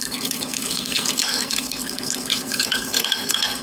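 Metal fork stirring melted butter with lemon juice, salt and pepper in a ceramic dish: a quick, irregular run of light clicks and scrapes as the tines tap against the dish.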